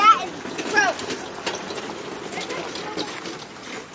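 People's voices: steady background chatter of visitors, with two short high-pitched voice sounds in the first second.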